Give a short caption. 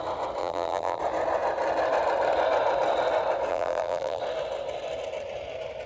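HO scale model train rolling past on its track.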